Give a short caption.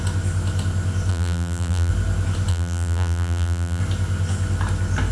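Steady low electrical hum on the recording, with faint scattered clicks from a computer mouse and keyboard.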